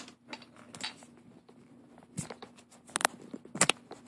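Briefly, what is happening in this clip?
Hand colouring with markers on paper: irregular sharp clicks and taps as the markers are worked and handled, about fifteen of them spread through, over a steady low hum.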